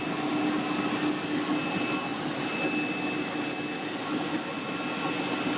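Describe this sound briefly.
Power cable extrusion line running.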